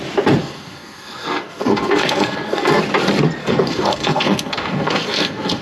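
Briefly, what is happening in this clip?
Irregular knocks, clicks and rattles of a wiring harness being worked into the truck by hand, the plastic loom and connectors knocking against the metal of the body.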